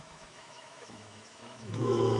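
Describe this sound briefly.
Male lion roaring in a series of low calls.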